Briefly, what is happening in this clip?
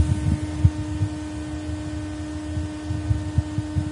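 A steady low electrical-sounding hum.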